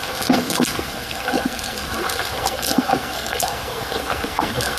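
Wet cast net being handled on muddy ground as fish are picked out of it: scattered clicks and taps, the sharpest about half a second in, over soft rustling.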